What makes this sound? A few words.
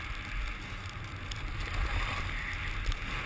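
skis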